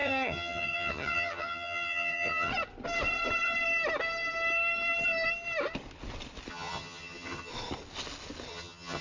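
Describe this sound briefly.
Rear freehub of an Industry Nine wheel buzzing as the mountain bike coasts along a leaf-covered dirt trail, its pitch gliding up and down with speed.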